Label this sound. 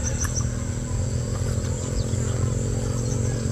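rooster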